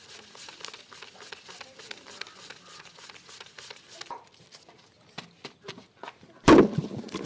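Paper banknotes being counted by hand: a fast run of light flicks and rustles, thinning out after about four seconds. A loud sudden burst of sound comes near the end.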